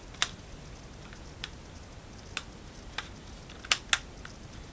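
Short sharp plastic clicks and snaps from a Seagate Central network drive's case as it is gripped and worked along its edge. There are about six, spread over a few seconds, and the two loudest come close together about four seconds in.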